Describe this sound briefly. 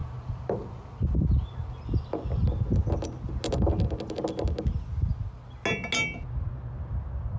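Metal mower-blade hardware clinking and clattering as blades, bolts and a socket are handled.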